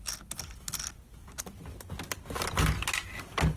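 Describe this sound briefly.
Plastic center-console trim of a Mazda Miata being worked loose and pulled up around the shifter: light clicking and rustling handling.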